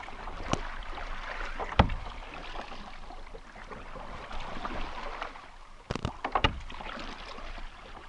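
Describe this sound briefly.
Kayak paddling: the paddle blades dip and splash in a steady stroke rhythm, with water running off them and occasional sharp knocks.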